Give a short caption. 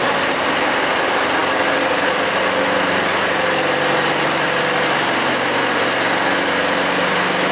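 Forklift engine running steadily as the truck drives with a heavy load on its forks, its note shifting slightly in pitch as it moves.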